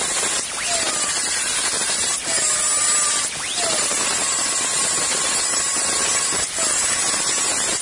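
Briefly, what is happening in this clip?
Angle grinder running steadily under load, its disc grinding the forged steel head of a tomahawk made from a ball peen hammer. It starts abruptly at the outset.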